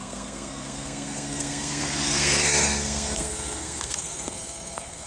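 A road vehicle passing close by: its engine hum and tyre hiss swell to a peak about two and a half seconds in, then fade. Light clicks and crinkles of aluminium foil lids being pulled off takeaway containers come and go.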